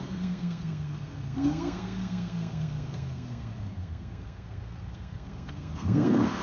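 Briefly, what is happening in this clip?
A sports car's engine is revved again and again.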